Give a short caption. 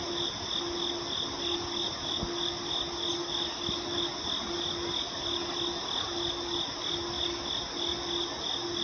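Chorus of crickets and other insects: a steady pulsing trill with higher continuous insect drone, broken by a few short high chirps.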